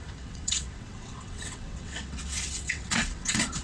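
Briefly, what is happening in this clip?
Close-up eating sounds: crisp, crunchy bites and chewing, heard as a few sharp clicks.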